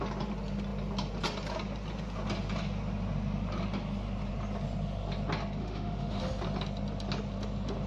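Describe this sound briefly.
XCMG XE55DA mini excavator's diesel engine running steadily under load, with scattered sharp cracks and knocks as the bucket tears out roots and brush.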